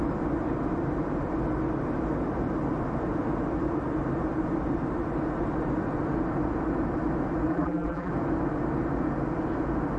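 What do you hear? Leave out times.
Steady in-flight cabin noise of a Boeing 737-800: its CFM56-7B turbofan engines and the airflow over the fuselage make an even rush with a low hum, unchanging throughout.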